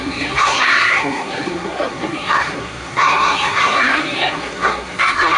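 Young children shouting and squealing in play, high-pitched calls in three spells, over lower background talk.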